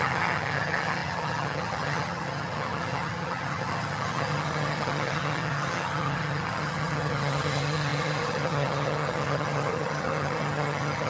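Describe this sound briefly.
Twin turboprop engines of a North American OV-10 Bronco at power for takeoff: a steady propeller drone.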